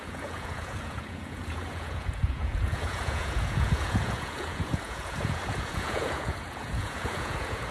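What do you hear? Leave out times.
Small waves lapping and breaking on a sandy shore, with wind buffeting the microphone in low rumbling gusts.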